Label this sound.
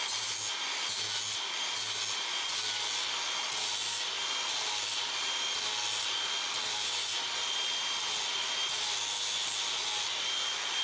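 angle grinder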